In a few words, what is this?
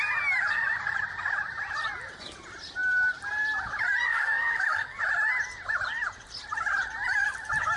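galah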